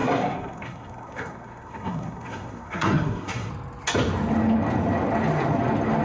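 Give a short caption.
Leyland Martian's Rolls-Royce B80 straight-eight petrol engine being turned over by its starter without firing, a pulsing mechanical churn.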